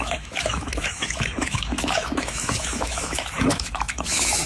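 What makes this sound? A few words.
piglet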